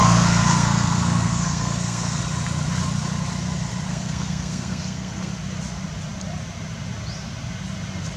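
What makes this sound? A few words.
vehicle engine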